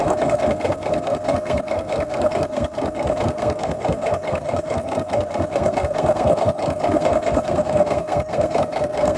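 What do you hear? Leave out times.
Electric home sewing machine running a straight stitch through a fabric cap bill and its stiffener at a steady speed: an even motor whine with rapid ticking of the needle strokes.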